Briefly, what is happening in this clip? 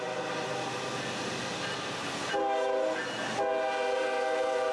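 Norfolk Southern diesel locomotives sounding the horn in a long, long, short, long pattern, the grade-crossing signal, as they approach and pass close by. After the horn comes the steady rumble of engines and wheels on the rails, with thin high wheel squeals as the coal cars roll past.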